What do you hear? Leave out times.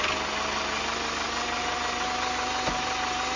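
Small electric motor spinning a thin cutting disc on a toy tractor, a steady whine that sags in pitch each time the disc bites into a twig trunk, several times, with short clicks at some of the cuts.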